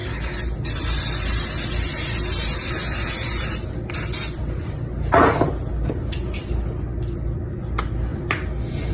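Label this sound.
aerosol spray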